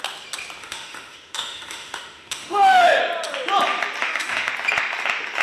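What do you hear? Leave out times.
Table tennis ball clicking off the rackets and the table in rallies, with stretches of loud voices echoing in the hall.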